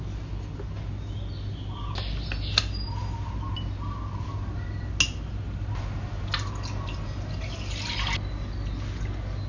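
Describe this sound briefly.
Milk and yogurt pouring and dripping into a glass bowl, with light clicks and knocks of the cup against the glass.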